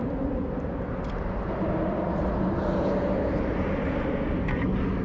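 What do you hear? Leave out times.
An engine droning steadily, its pitch shifting slightly, with a few faint clicks over it.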